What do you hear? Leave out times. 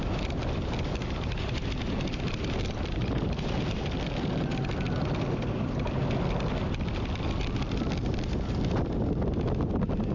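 Wind buffeting the microphone of a camera riding a Bolt roller coaster car as it runs along its track, over a steady low rumble, with a faint rising whine now and then from the powered car.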